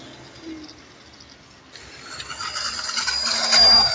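Motor and propeller of an RC 3D Extra aerobatic model plane taxiing: a high, thin whine that comes in about halfway and grows louder, rising slightly in pitch, as the plane nears.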